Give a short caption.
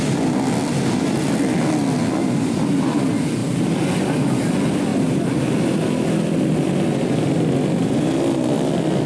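Small dirt bike engines revving up and down as the bikes ride through mud, their pitch rising and falling with the throttle and at times overlapping.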